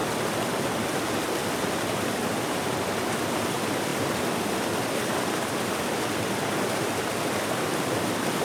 vianden, small dam
On a small dam. The sound of the water rushing down the dam wall as a small water fall. In the background a group of ducks. A dog barking in the more far distance and some cars passing by on the riverside roads.
Vianden, kleiner Damm
Auf einem kleinen Damm. Das Geräusch des Wassers, wie es die Kante wie ein kleiner Wasserfall hinabrauscht. Im Hintergrund eine Gruppe Enten. Ein Hund bellt in etwas weiterer Entfernung und einige Autos fahren auf den Uferstraßen vorbei.
Vianden, petit barrage
Sur un petit barrage. Le bruit de l’eau qui traverse le mur du barrage en formant une petite chute d’eau. Dans le fond, on entend un groupe de canards. Plus loin, on entend un chien aboyer et des voitures roulant sur les routes qui longent la rivière.
18 September 2011, ~15:00